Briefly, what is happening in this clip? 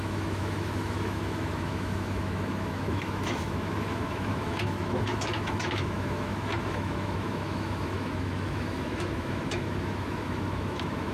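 Komatsu PC200 hydraulic excavator's diesel engine running steadily as it digs.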